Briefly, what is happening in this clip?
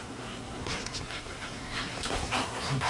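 German Shepherd puppies panting and breathing hard in short, quick bursts while they play-wrestle.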